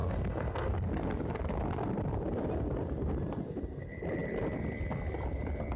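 Motorcycles running at road speed, heard from a moving bike: loud engine and wind noise on the microphone, with a faint steady whistle for the last two seconds or so.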